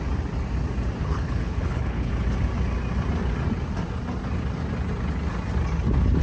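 Strong wind buffeting the microphone: a steady low rumble, with a louder gust near the end that cuts off sharply.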